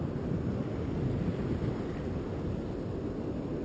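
Wind buffeting the microphone in a steady low rumble, over the wash of breaking surf.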